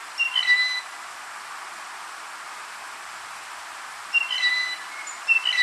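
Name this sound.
blue jay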